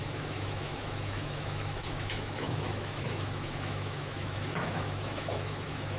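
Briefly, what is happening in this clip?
Onion-tomato masala sizzling in oil in a kadai: a steady hiss over a low hum.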